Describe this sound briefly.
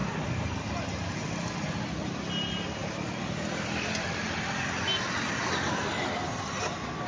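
Roadside traffic noise with people's voices in the background.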